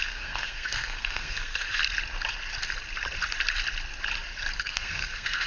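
Double-bladed paddles of a two-seat K-2 kayak dipping into calm water, with many small splashes and drips over a steady rush of water.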